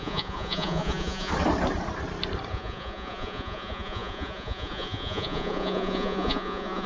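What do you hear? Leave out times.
Suzuki scooter's small single-cylinder engine running under way, its note falling and rising as the speed changes.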